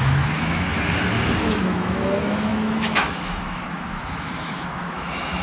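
A distant engine, its pitch rising for about three seconds and then dropping away, with one sharp click about two and a half seconds in.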